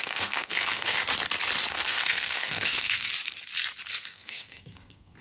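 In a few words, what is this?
candy wrapper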